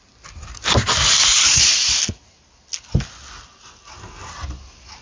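Paper and camera handling noise. A sharp click is followed by about a second of loud rubbing hiss, like a paper sheet sliding or being rubbed. A tap and a low knock come about two seconds later, then faint rustling.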